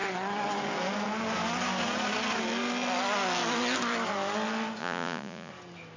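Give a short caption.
Engines of several small rallycross cars from the up-to-1600 cc class racing together. Their engine notes overlap, climbing and dropping again and again as the drivers rev through the gears and lift for corners.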